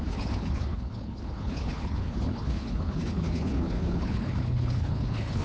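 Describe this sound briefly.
Steady low outdoor rumble.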